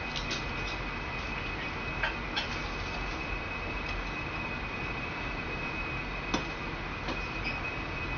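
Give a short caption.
Commercial kitchen ventilation running steadily: a constant rushing noise with a thin high whine on top. A few light clicks and clinks of utensils on the steel counter come through here and there.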